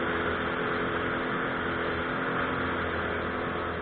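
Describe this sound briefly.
Pontoon boat's outboard motor running at a steady speed, a constant hum under an even hiss.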